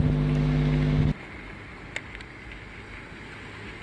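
A steady held tone with several overtones for about a second near the start, then a steady background rush with a few faint clicks.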